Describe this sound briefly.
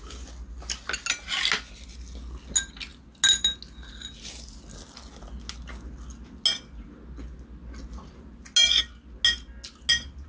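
Close-up eating sounds: scattered chewing and small mouth clicks.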